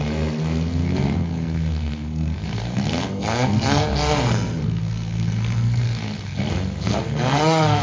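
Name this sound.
car engine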